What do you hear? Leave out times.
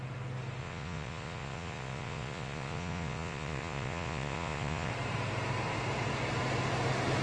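Caterpillar motor grader's diesel engine running as the grader works past close by, growing steadily louder.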